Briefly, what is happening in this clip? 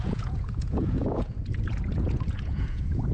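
Strong wind buffeting the microphone as a steady low rumble, with scattered small clicks and knocks from handling a fish with pliers and a lip gripper over a kayak landing net.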